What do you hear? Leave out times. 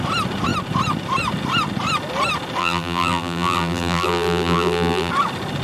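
Gulls calling, many short rising-and-falling cries in quick succession, over the low rumble of a boat engine.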